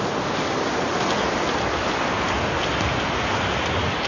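Steady rushing of ocean surf washing up the beach, mixed with wind.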